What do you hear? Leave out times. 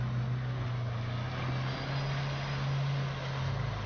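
Off-road SUV engine running steadily under load as it drives through deep mud.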